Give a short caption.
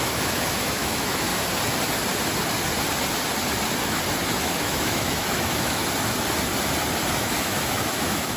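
Waterfall pouring: a steady rush of falling water.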